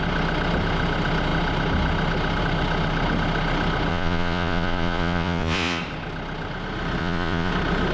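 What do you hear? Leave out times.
TYM T654 compact tractor's diesel engine running as its front loader lifts and carries a boxed toolbox on pallet forks.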